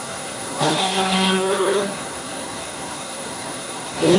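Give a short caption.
CNC router table's axis motors whining as the gantry moves the router bit.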